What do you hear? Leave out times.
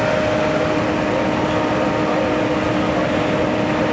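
Steady drone of fire-engine motors and pumps running.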